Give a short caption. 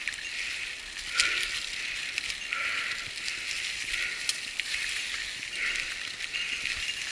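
Mountain bike tyres rolling through a thick layer of fallen leaves on a dirt trail, a continuous crunching and crackling, with a few louder knocks and rattles from the bike going over bumps.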